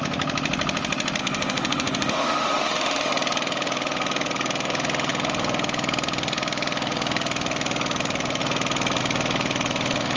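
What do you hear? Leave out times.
Single-cylinder diesel engine of a two-wheel walking tractor running steadily under load as it hauls a loaded trailer through mud. The engine note changes abruptly several times.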